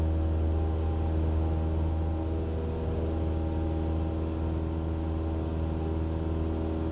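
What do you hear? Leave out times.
Light single-engine airplane's piston engine and two-blade propeller running steadily at reduced approach power, a low, even drone heard from close behind the propeller with air noise.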